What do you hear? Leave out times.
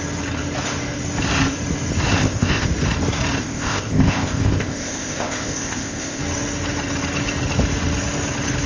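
Industrial post-bed sewing machine stitching leather boot uppers.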